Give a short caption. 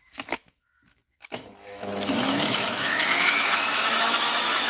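Spoon and steel-vessel clinks and knocks against a plastic blender jar.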